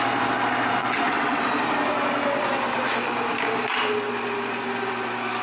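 Hobart M802 80-quart dough mixer running with a steady, quiet, smooth hum of motor and gears. After a click about a second in, the hum slowly drops in pitch as the machine winds down. There is a sharper click about three and a half seconds in.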